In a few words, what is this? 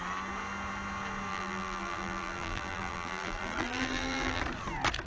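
model airplane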